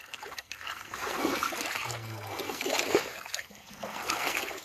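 Shallow muddy water splashing and sloshing as hands and legs move through it, in quick uneven splashes. A brief low hum sounds about two seconds in.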